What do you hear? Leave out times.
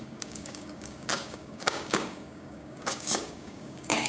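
A small blade cutting and scraping through packing tape on a parcel: a run of sharp, irregular strokes.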